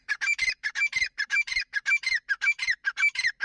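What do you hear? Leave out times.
Captive grey francolin calling.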